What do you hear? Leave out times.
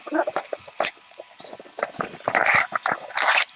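Hands handling cardboard trading-card boxes and foil-wrapped packs on a table: irregular rustling, crinkling, scraping and light tapping.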